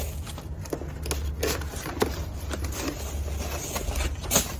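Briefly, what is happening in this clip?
Old cardboard boxes and paper packing being handled and opened with gloved hands: rustling and crinkling.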